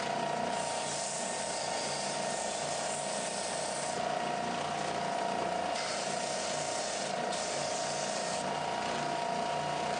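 Ridgid oscillating belt and spindle sander running with a steady motor whine while a rubber sanding-belt cleaning eraser is pressed against the moving belt. A harsher scrubbing hiss rises twice, for a few seconds each time, while the eraser is held on the belt to clean it.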